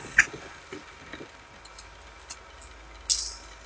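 A few faint clicks from a gimbal-mounted gyroscope being handled, then about three seconds in a short hissing whir as its string is pulled to spin up the rotor.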